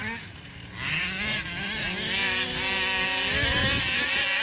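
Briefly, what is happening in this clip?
Small gas two-stroke engine of a large-scale RC car revving up and down in quick throttle bursts.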